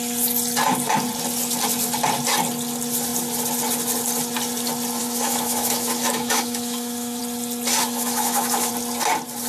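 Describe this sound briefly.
Parts-washer pump humming steadily while solvent streams from its flexible hose onto a Honda CT110 cylinder head, with splashing and scrubbing. Sharp knocks and clicks at irregular intervals as the metal head is turned and set against the steel tub.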